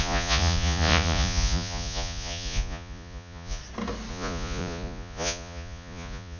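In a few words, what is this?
handling noise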